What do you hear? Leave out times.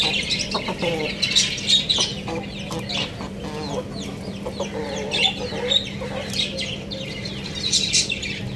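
Young roosters clucking amid busy chirping of small birds.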